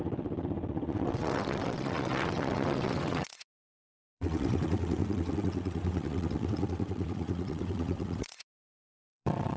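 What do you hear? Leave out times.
Yamaha SR400/SR500 single-cylinder motorcycle engines running, heard in three short stretches, each cut off suddenly by a brief silence.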